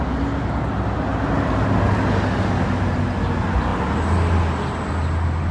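Road traffic passing close by: a vehicle's noise swells over a few seconds and eases off again, with a low engine hum.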